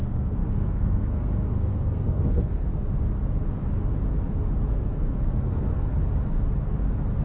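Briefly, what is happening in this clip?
Steady low rumble of a Mercedes Actros truck cruising at motorway speed: engine and tyre noise heard inside the cab.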